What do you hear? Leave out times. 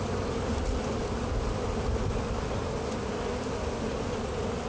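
Honeybees humming steadily from an open hive body as a frame covered in bees is lifted out. A few soft low thumps come through.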